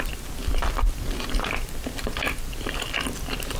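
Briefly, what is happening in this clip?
Close-miked chewing and biting of Domino's cheese pizza: irregular crunches of crust and soft clicks, with a few sharper snaps.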